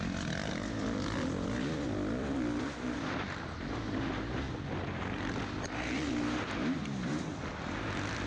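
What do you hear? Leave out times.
KTM dirt bike engine revving up and down hard at race pace, heard from a helmet-mounted camera.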